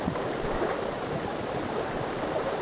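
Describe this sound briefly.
Loud, steady rush of flowing river water and wind on the microphone, with a faint high steady whine underneath.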